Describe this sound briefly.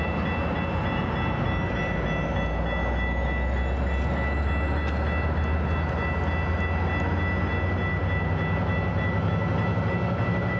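Metra bilevel commuter train rolling past with a steady rumble of wheels on rail and a steady high-pitched squeal.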